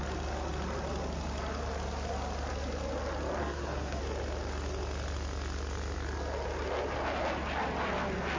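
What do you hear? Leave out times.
F-16 fighter's single jet engine running in afterburner during a display pass, a continuous loud jet rumble.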